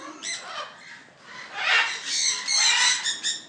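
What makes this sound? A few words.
cockatoo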